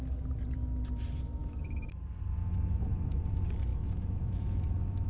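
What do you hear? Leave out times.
Steady low rumble of an intercity coach's engine and road noise, heard inside the cabin while it drives, with faint whining tones and scattered light clicks.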